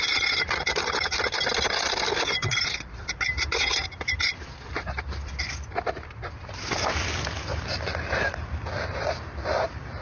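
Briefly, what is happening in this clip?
Gloved hands scraping and raking gritty soil out from under a stone block.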